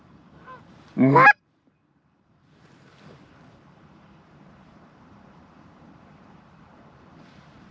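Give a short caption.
Handheld goose call blown by a hunter.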